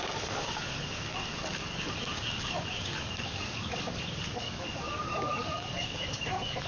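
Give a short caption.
Chickens clucking in a farmyard, over a steady high pulsing chirr and a few sharp clicks.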